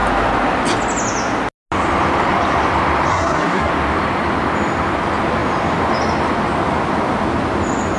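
Steady distant traffic noise with a few faint, short high bird chirps now and then. The sound drops out completely for a moment about one and a half seconds in.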